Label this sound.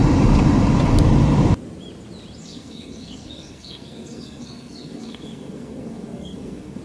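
car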